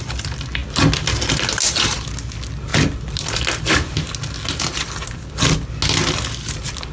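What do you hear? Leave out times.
Hands squishing, pressing and stretching a thick pink slime with foam beads mixed in. It gives irregular sticky pops, crackles and tearing sounds.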